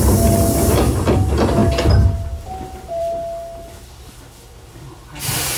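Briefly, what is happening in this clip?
Hankyu 8000 series electric train standing at the platform.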